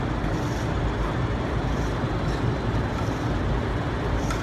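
Steady low rumble of background noise, with faint soft swishes every second or so during repeated jumps while holding gymnastic rings.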